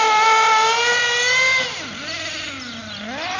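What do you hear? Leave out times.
HPI Trophy 3.5 nitro R/C buggy's small two-stroke glow engine running at high revs, with its whine climbing on the straights and falling off into the corners, over and over. Now and then it drops away suddenly as the throttle is lifted.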